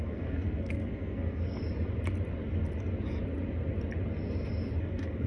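Mouthful of raw starch being chewed, giving a few short crunching clicks, over a steady low hum.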